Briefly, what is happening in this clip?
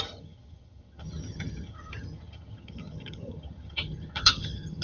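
Sharp metallic clicks and clinks from a spanner and battery cable connectors being handled at an excavator's battery box, over a steady hiss.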